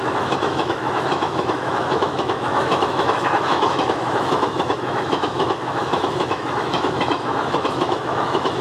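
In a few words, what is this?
train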